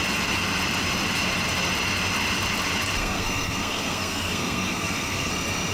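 Steady hiss of water simmering in a stainless-steel pot of baking soda bath on the stove. The sound changes a little about two and a half seconds in, with its higher hiss dropping away.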